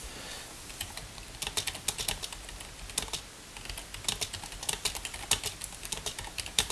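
Typing on a computer keyboard: quick, irregular key clicks, faint, with brief pauses between runs of keystrokes.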